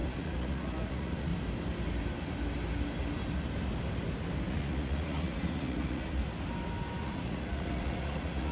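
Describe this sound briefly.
Covered hopper cars of a freight train rolling past close by: a steady rumble of steel wheels on the rails.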